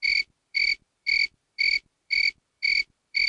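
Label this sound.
beep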